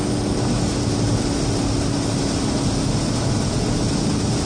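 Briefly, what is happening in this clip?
2014 VW Golf VII R's turbocharged 2.0-litre four-cylinder heard from inside the cabin under hard acceleration.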